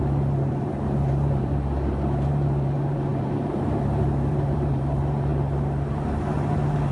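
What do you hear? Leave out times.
Saab 340's twin turboprop engines and propellers heard from inside the cabin while rolling on the runway after landing.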